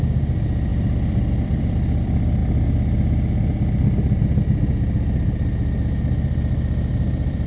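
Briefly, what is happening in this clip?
Indian V-twin cruiser motorcycle engine running on the move at low speed.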